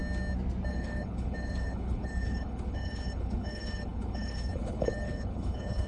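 2018 Volkswagen Atlas warning chime beeping about twice a second over a low steady hum, the car's alert that a door is open; a higher note joins the beeps about three seconds in. A single click comes about five seconds in.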